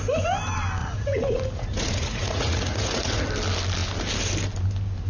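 A short laugh, then a crinkling, rustling noise lasting about three seconds.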